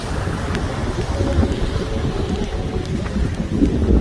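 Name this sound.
wind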